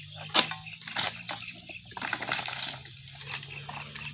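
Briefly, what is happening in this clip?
Repeated sharp cracks and knocks of a long-pole harvesting sickle (egrek) hacking and tugging at the fibrous bases of oil palm fronds, with crackling and rustling of the fronds between strokes.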